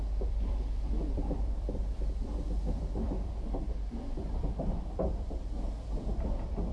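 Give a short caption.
Nilgiri Mountain Railway train running on its rack-railway track.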